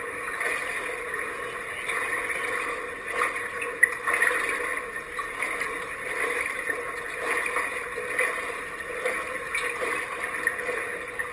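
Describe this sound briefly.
Pool water lapping and sloshing around kayaks at the surface, over a steady background hum, with brief small splashes now and then.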